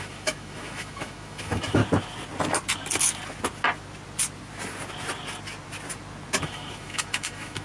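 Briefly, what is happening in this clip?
Hydraulic boot-lid pump unit being reassembled by hand: scattered clicks, taps and scrapes of small metal parts and a hand tool against the pump body, irregular and spread throughout.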